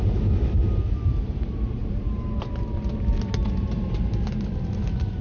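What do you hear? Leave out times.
Steady low rumble of a car and wet traffic heard from inside the car, with a fire engine's siren faintly wailing in the distance, its pitch slowly falling and rising.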